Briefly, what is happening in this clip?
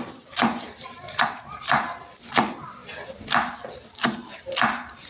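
Chef's knife chopping fresh parsley on a wooden cutting board.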